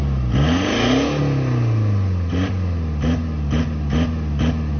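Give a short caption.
Stage 2 remapped Isuzu D-Max V-Cross turbodiesel engine being revved while standing: a long rev up and back down.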